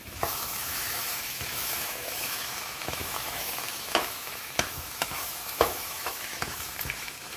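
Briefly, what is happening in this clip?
Spinach, crab, meat and carrot stew sizzling in a hot pan while being stirred.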